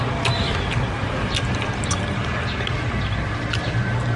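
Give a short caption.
Scattered light clicks and crunches of eating crispy fried squid with bamboo chopsticks, over a steady low hum.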